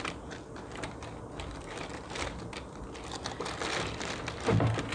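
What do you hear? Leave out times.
Tissue-paper wrapping rustling and crinkling as hands unwrap hiking boots in a cardboard shoebox.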